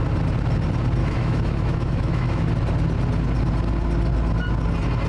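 Caterpillar D9 crawler dozer's diesel engine running steadily and loud under load while it tows a pull scraper, a heavy, low, even drone.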